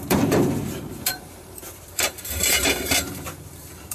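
Metal clanks and scraping as a long steel pipe lever works a rust-seized crane mechanism back and forth, the part slowly freeing up. A few sharp knocks, with a louder grating stretch about half a second in.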